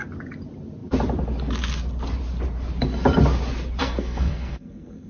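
A metal spoon clinks a few times in a ceramic coffee mug. About a second later comes a louder stretch of about four seconds of low rumble and rustling, which stops suddenly.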